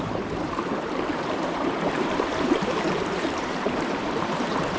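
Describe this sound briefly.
Fast river current rushing and splashing steadily around a wading angler's legs.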